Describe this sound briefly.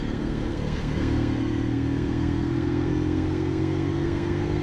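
Motorcycle engine pulling in gear, its pitch rising slowly in several stretches with short breaks between, its silencer noisy, over a steady rush of wind.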